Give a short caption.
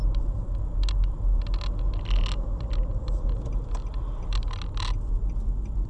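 Car driving, heard inside the cabin: a steady low rumble of engine and tyres on the road, with frequent small clicks and rattles scattered through it.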